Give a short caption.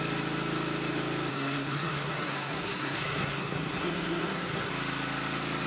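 Propane-powered WerkMaster Titan XT concrete floor grinder running, its 21 hp Kawasaki engine driving diamond (PCD) tooling that grinds cut-back carpet glue off the concrete. The engine note is steady and loud, wavering slightly in pitch.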